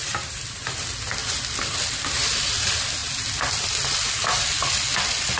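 Rice toasting in hot olive oil in a frying pan, sizzling steadily, with scattered short scrapes and taps of a spatula as it is stirred.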